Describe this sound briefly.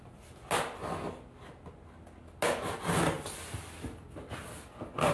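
A delivery box being handled and opened: irregular scraping and rubbing of packaging, in several bursts.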